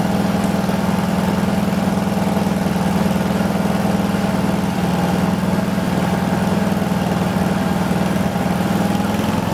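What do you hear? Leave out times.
Briggs & Stratton 16 HP cast-iron, ball-bearing L-head engine, just overhauled, running steadily on its test run.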